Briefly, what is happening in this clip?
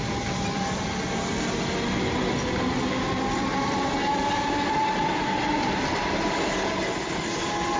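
Melbourne suburban electric multiple-unit train running along a station platform: a steady rumble of wheels on rail with a whine that rises and falls in pitch.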